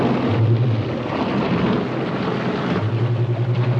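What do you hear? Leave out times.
Machinery of a concrete hollow-block factory running: a steady motor hum and rattle.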